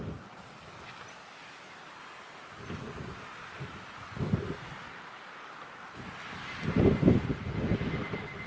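Wind buffeting the microphone in irregular low gusts, the strongest about six and a half to seven and a half seconds in, over a faint steady hiss of wind.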